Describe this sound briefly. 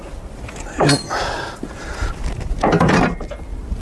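Metal knocks and scraping clatter of a Wood-Mizer resaw attachment being worked into place on a portable sawmill's steel frame.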